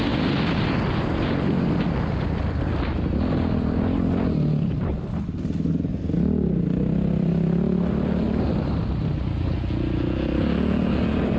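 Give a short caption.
On-board sound of a dirt bike's engine running under way, its note rising and falling with the throttle as the bike accelerates and slows.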